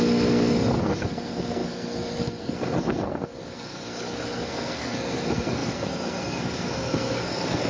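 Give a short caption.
Walk-in freezer condensing unit running steadily, its compressor and condenser fan making a loud mechanical hum, while the compressor is being topped up with oil after an oil-pressure failure caused by low oil.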